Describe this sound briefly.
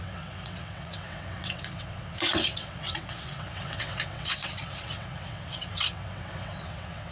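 Scratching and tapping on a weathered wooden bench seat: irregular sharp scratches and clicks.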